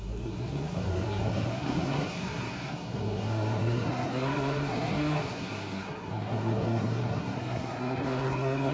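Honda S660's mid-mounted 658cc turbocharged three-cylinder engine accelerating hard through the gears, heard from inside the cabin: the note rises in pitch, drops at an upshift about 2.5 seconds in and again about 5.5 seconds in, then climbs once more.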